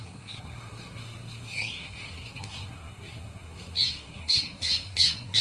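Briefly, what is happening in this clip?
Birds chirping in short, downward-sliding chirps over a steady low hum.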